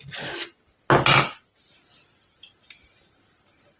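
Small metal trowel scraping and stirring in a plastic bucket of thin cement slurry mixed without sand, with one louder scrape about a second in. Faint small clicks and rustles follow.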